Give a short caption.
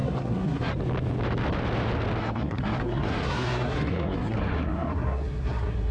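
Sport motorcycle engine running at low, steady revs while riding, under heavy wind rushing over the helmet-mounted microphone.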